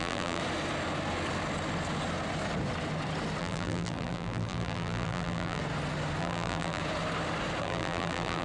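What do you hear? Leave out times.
Heavy construction machine's diesel engine running steadily under load, its pitch drifting up and down a little.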